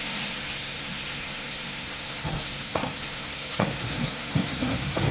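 Chopped bacon sizzling in a hot stainless-steel frying pan: a steady frying hiss, with a few sharp pops and clicks in the second half, most of them near the end.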